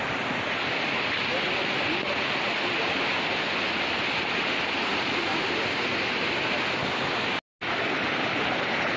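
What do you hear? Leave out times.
A forest stream rushing over rocks in a steady, even flow.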